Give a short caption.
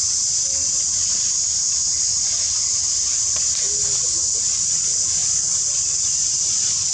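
Steady high-pitched drone of an insect chorus in the trees.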